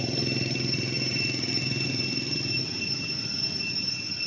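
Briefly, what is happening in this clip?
A steady, unbroken high-pitched insect drone.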